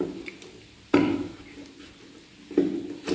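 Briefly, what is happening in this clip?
Light knocks and clicks of a screwdriver and metal parts being handled against a stainless steel pressure cooker lid as it is taken apart, about four separate taps.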